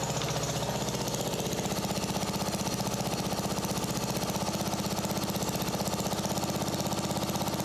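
1997 Briggs & Stratton flathead engine of a riding mower idling steadily with an even pulse, its sound shifting slightly about one and a half seconds in, while its carburettor mixture screw is being adjusted after a carb repair.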